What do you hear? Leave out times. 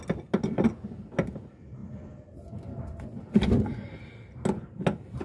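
A wrench working the flare nuts on the service valves of a split-type air conditioner's outdoor unit: a run of irregular metallic clicks, clinks and knocks as the nuts are loosened.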